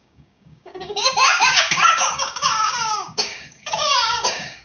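Baby laughing in two bursts: a long run of laughter starting a little under a second in, then a shorter burst near the end.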